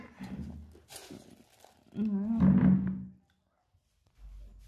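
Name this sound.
voice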